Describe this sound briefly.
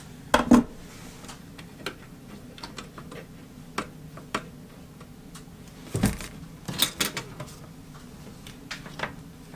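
Hands working a 10-gauge ground wire and the grounding post of an Ethernet surge protector: scattered small metallic clicks and clinks with a few sharper knocks, over a steady low hum.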